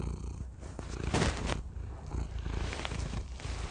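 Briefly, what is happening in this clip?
Orange long-haired domestic cat purring into a tiny microphone held against its face.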